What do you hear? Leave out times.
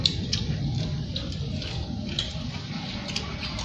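Scattered light clicks and taps of chopsticks against bowls and plates at a meal table, over a steady low background rumble.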